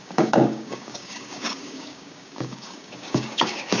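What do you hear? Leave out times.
Cardboard packaging being opened by hand: a rubbing, rasping slide as the inner box is pulled out of its sleeve, with scattered taps and knocks of cardboard being handled.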